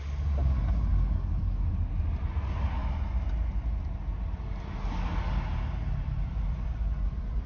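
Steady low rumble of a moving car heard from inside the cabin: road and engine noise, starting suddenly at the cut.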